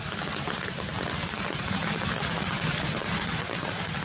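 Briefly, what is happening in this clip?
Rain falling on forest leaves: a dense, continuous crackle of countless small drops. Underneath runs a low, steady drone that swells and fades.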